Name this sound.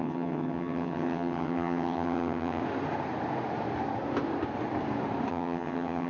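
race truck engines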